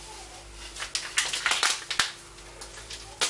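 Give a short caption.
Clear plastic BlenderBottle GoStak storage containers being handled.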